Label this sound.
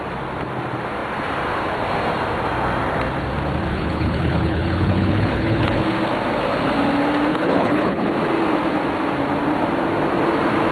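road traffic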